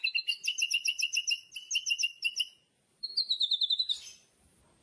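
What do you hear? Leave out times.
White-rumped shama (murai batu) singing loud 'kretekan': long rattling phrases of fast repeated notes that slide down in pitch, three of them with short pauses between.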